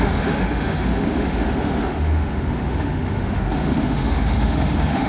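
Gas-canister blowtorch flame hissing steadily while it heats the end of a polyethylene pipe to soften it. Over a low rumble, the higher hiss drops out for about a second and a half midway, then returns.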